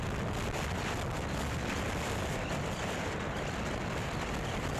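Wind buffeting the microphone over the steady rumble of a motorcycle ride through traffic.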